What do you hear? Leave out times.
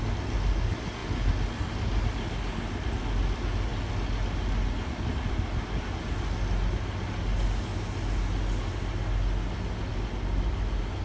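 Class 158 diesel multiple unit idling at a station platform, its underfloor diesel engines running with a steady low rumble.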